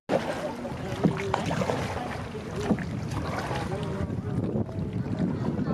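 Outdoor river ambience around a small wooden rowboat: steady water and wind noise with faint talking and a few sharp knocks.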